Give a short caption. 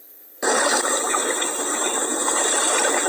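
Water noise picked up by an underwater camera.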